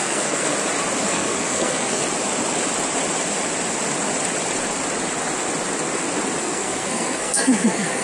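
Shallow rocky river rushing steadily over stones and through small rapids, with three quick thumps about seven seconds in.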